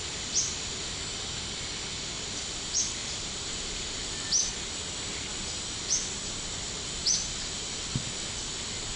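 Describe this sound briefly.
Steady high insect buzz of a forest.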